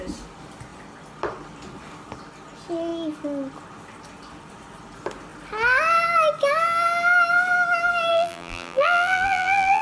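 A young girl singing long, high held notes: one from about five and a half seconds in lasting nearly three seconds, another starting near the end. Before that there is a short laugh and a couple of sharp clicks.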